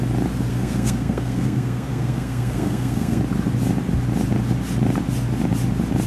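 A feral kitten purring steadily, a low continuous rumble, while being stroked by hand: the shy kitten settling into handling.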